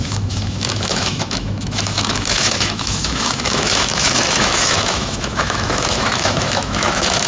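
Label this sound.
paper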